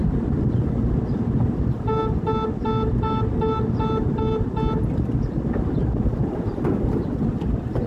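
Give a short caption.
NJ Transit bilevel coach's door-closing warning.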